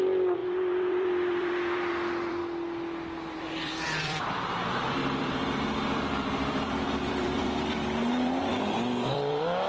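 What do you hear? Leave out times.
Several sports cars accelerating hard one after another, among them a Porsche 911, a Ferrari and a Lamborghini Gallardo Spyder: each engine note climbs with the revs and drops sharply at every upshift.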